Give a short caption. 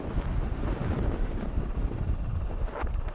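Wind rushing over the microphone of a moving Aprilia RS250 motorcycle.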